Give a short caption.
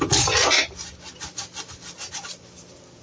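Dish brush scrubbing a foam-covered toaster: runs of quick scratchy strokes with short pauses between them, and a few light knocks as the toaster is handled.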